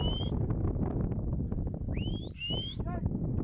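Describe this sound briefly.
Wind buffeting the microphone with a steady low rumble and rustle.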